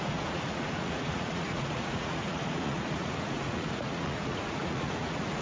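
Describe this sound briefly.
Steady rushing of a rainforest creek's running water.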